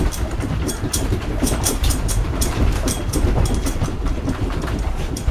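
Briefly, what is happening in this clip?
A room's contents rattling and clattering in strong earthquake shaking.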